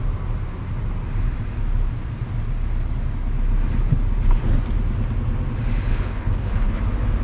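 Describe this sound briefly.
Steady road and engine rumble inside a moving car's cabin.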